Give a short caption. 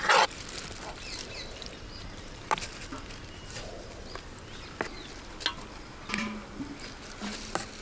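A spoon scraping and knocking against a metal baking tray as meat sauce is spread over the lasagna layer.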